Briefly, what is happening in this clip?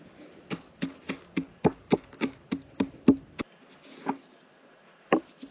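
Stone pestle pounding shelled walnut kernels in a stone mortar.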